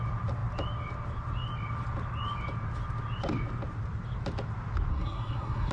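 Small hard plastic clicks and knocks from hands fitting a cable cap and screws onto a plastic kayak. The sharpest comes about three and a half seconds in, with two lighter ones near five and six seconds. Under them are a steady low hum and a bird's short chirps repeating.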